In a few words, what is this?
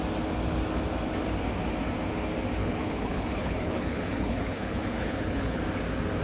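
traffic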